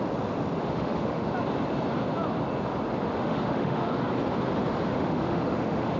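Small waves washing onto a beach, with wind on the microphone: a steady rushing noise.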